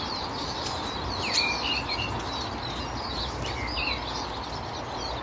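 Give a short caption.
Small garden birds calling: constant high twittering from a flock.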